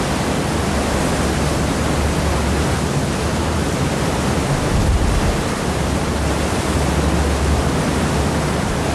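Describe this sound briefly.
Seawash churning in the wake behind the stern of a cross-channel ferry.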